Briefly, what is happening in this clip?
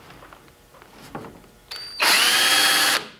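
DeWalt 18V XRP cordless drill driving screws into plywood trailer framing, in about six separate runs: each time the motor whine climbs in pitch, holds steady and stops.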